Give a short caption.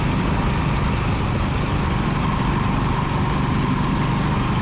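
Rusi 250 motorbike engine running steadily at cruising speed, with a steady rush of wind and road noise.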